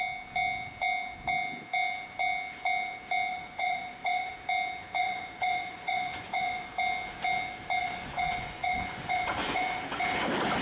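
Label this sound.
level crossing bell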